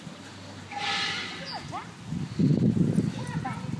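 Dogs in rough play: a short, rough growl about two and a half seconds in, the loudest part, with brief high rising-and-falling whines or squeaks before and after it.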